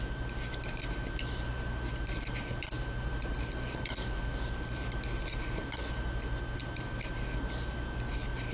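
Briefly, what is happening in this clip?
Light, irregular clicks and scratches of a metal loom hook catching on the pegs of a wooden knitting loom as yarn loops are lifted off, over a steady low hum and a faint high whine.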